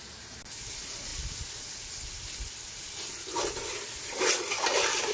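Tomato purée frying in an aluminium pot with a steady sizzle; a little over three seconds in, a metal spoon starts stirring and scraping around the pot.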